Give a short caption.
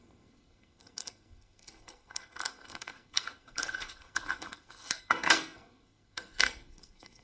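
Crinkling and rustling of a small plastic packaging bag and paper inserts being handled, in two spells of bursts with a pause between.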